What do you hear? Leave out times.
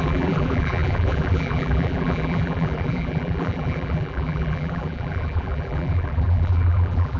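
NJ Transit Atlantic City Line train arriving, its EMD GP40PH-2B diesel locomotive giving a steady low engine drone over rail rumble.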